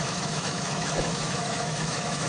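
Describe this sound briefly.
Small stationary petrol engine running steadily under load, driving a plastic shredder that chops plastic oil bottles into flakes.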